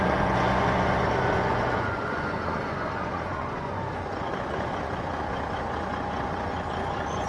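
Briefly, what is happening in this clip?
Detroit Diesel Series 60 engine of an MCI D4000 coach, heard from the rear of the bus.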